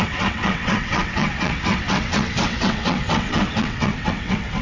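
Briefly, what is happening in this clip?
Steam locomotive at work.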